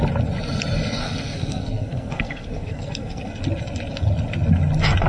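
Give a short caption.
Scuba diver breathing underwater through a regulator: a short hiss on each inhale.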